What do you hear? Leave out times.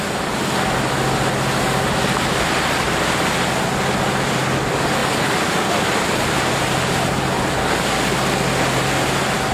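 Tour boat under way at sea: a steady rush of wind and water, with a low, even drone from the boat's engines underneath.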